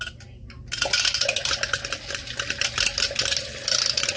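Rechargeable handheld milk frother with its balloon-whisk head, switched on low and whipping egg white in a plastic cup. It starts about a second in: a faint steady motor hum under a busy, rattly whisking noise.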